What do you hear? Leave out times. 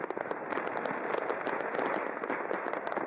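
Many fireworks going off at once, a continuous din of rapid, overlapping bangs and crackling with no pause.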